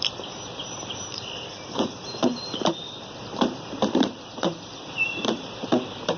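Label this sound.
plastic object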